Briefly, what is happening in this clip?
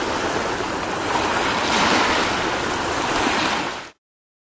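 Ocean surf.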